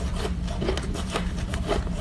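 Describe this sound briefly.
Steady, close-up crunching and crackling of soft, snow-like ice being chewed, mixed with fingers scraping ice in a metal bowl.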